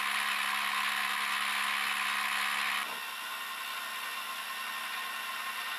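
Tormach Super Fly cutter in a milling machine spindle, facing the top of an aluminum block: a steady spindle hum under a loud hiss of the cut. The level drops abruptly about two and a half seconds in, leaving a quieter steady running sound.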